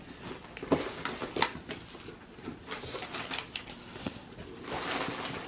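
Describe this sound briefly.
Cardboard shipping box being opened by hand: several sharp snaps and scrapes as the flaps are pulled back.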